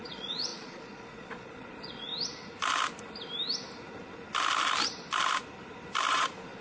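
Camera shutters firing in rapid bursts, five short bursts from about three seconds in and the loudest sound. Under them a bird repeats a short rising call about once a second.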